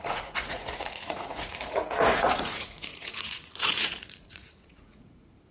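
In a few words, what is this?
paper packaging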